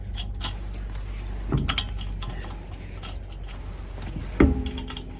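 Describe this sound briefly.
Lug nuts being threaded by hand onto wheel studs: scattered small metallic clicks and clinks, with a few sharper knocks.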